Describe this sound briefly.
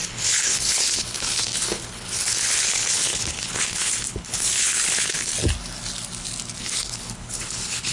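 Hands rubbing and brushing over a binaural microphone's ears, giving a long uneven series of close, scratchy swishes.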